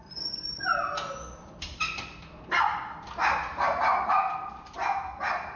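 A dog whines in a high, wavering pitch, then barks sharply about ten times in quick bursts.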